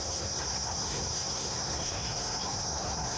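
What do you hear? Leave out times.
Steady, high-pitched chorus of crickets chirring in late-summer field edges.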